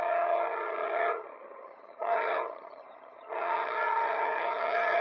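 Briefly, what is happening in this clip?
Amtrak P42DC diesel locomotive's air horn sounding a chord of several steady tones in the standard grade-crossing signal: two long blasts, one short and one long. This is the warning sounded as a train approaches a road crossing.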